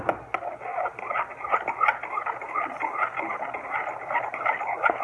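Homemade glue-and-shaving-cream slime being stirred and squished by hand, a continuous irregular run of wet squelches and small sticky pops.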